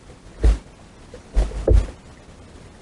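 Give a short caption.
A string of short, dull knocks at irregular intervals, picked up through a pole-mounted underwater camera housing.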